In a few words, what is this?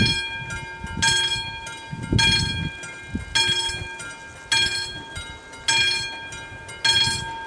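crossing bell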